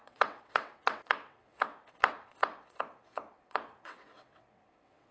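Kitchen knife mincing a garlic clove on a wooden cutting board: about a dozen sharp chops, roughly three a second, stopping a little after four seconds in.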